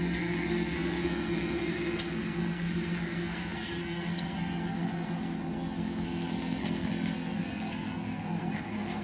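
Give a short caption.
A motor running steadily at constant speed: an even hum that holds the same pitch throughout, under a noisy wash.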